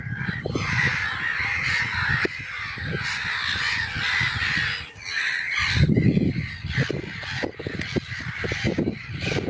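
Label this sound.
bird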